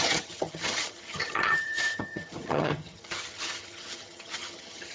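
Things being handled on a wooden workbench: light knocks and rustling, a short thin squeak about one and a half seconds in, and a dull thud near the three-second mark.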